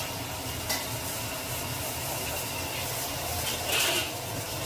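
A metal ladle stirring a sauce bubbling in a carbon-steel wok, over the steady low roar of the wok range, with a brief scrape of the ladle on the wok about four seconds in.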